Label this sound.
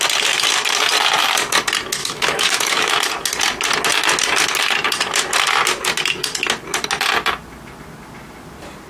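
marbles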